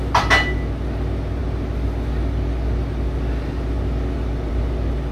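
Steady low mechanical hum of kitchen machinery, with two quick metallic clinks that ring briefly about half a second in.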